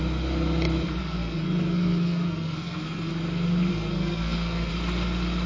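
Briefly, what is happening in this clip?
Mercedes-Benz 230GE G-Wagen's four-cylinder petrol engine running steadily as it drives over a muddy, waterlogged off-road track.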